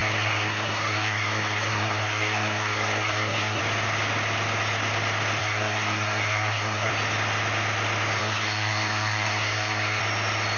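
Diesel railcar running along the track, heard from the cab: a steady low engine drone under constant running noise.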